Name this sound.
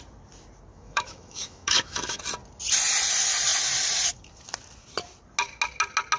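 aerosol spray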